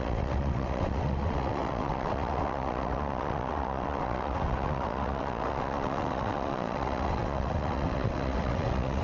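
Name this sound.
motorcycle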